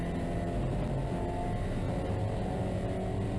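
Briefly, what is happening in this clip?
Spec Miata (Mazda MX-5) race car's four-cylinder engine under sustained throttle, heard through an onboard camera with wind and road noise, its pitch climbing slowly and steadily.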